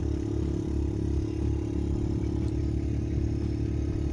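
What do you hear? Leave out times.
Honda quad bike (ATV) engine running steadily under way across soft sand, heard from the rider's own seat, with a deep rumble and a steady drone.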